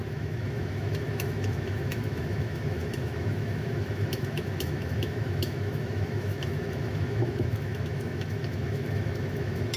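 A metal spoon stirring a sticky fish paste and tofu mix in a ceramic bowl, giving irregular light clicks and scrapes against the bowl, with a louder pair of clicks about nine and a half seconds in. Under it runs a steady low rumble.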